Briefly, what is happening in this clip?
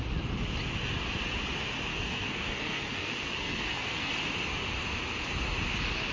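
Small sea waves breaking and washing up onto a sandy beach, a steady surf hiss.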